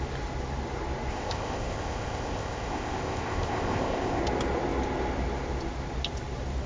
Brett Avenue, Takapuna, Auckland, New Zealand - water drips in lava cave
Lava cave beside shore north of Takapuna Beach